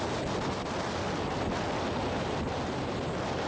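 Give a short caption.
Double-stack intermodal container cars rolling past close by: a loud, steady rumble and rush of steel wheels on the rails.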